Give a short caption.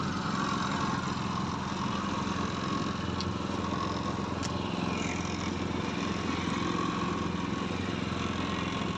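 Small petrol engine driving a boat-mounted net hauler, running steadily at constant speed as the gillnet is wound in.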